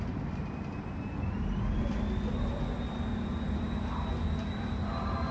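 Ferry boat's engines running with a steady low rumble that grows louder about two seconds in, while a high whine rises and then holds.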